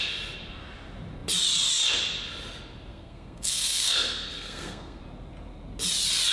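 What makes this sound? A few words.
breathing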